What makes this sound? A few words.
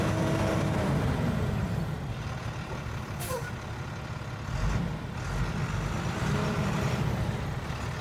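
diesel engine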